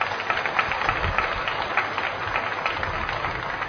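A church congregation applauding: many hands clapping in a dense, steady patter that eases off slightly toward the end.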